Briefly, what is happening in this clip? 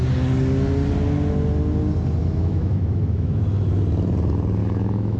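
Yamaha MT-07 parallel-twin motorcycle engine running under way, heard from the rider's seat.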